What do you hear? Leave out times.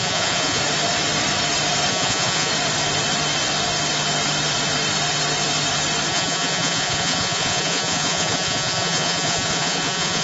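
Jam bottling line machinery running: a steady mechanical din from the chain conveyors and motors, with a low steady hum under a broad hiss.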